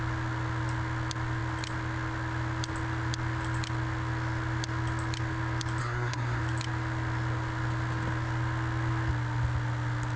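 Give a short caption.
Steady electrical hum and hiss of a desk recording setup.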